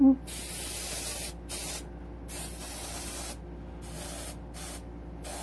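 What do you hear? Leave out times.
Airbrush run off an air compressor at 45 psi, hissing in repeated on-off blasts as the trigger is pressed and released.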